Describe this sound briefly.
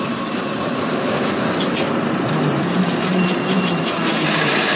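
TGV Euroduplex high-speed train's rolling noise fading as its last coach passes and it draws away.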